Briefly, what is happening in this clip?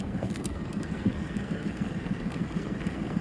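Small boat at sea: a steady low rumble, with water sloshing against the hull and a few scattered sharp ticks.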